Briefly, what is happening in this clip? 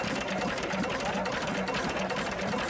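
Vintage twin-cylinder stationary engine running steadily at an even, rapid beat.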